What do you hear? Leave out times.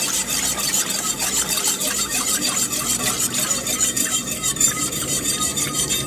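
Lye solution poured from a plastic pitcher into a pot of melted soapmaking oils: a steady rush of liquid with many light clinks, as the lye is added to the oils.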